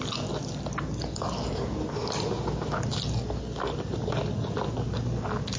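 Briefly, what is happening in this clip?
Close-up chewing and wet mouth sounds of someone eating rice and chicken curry by hand, with frequent small clicks and smacks, mixed with fingers squishing and pressing curried rice on a metal plate.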